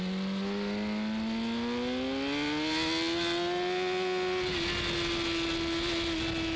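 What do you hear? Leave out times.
Sport motorcycle engine pulling hard at racing pace on track.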